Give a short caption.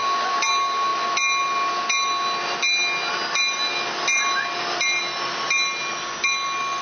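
Amtrak Pacific Surfliner train at the platform.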